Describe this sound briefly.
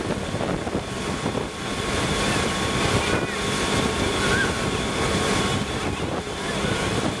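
Motorboat running steadily at speed while towing a water skier, with the rush of its churning wake and wind buffeting the microphone.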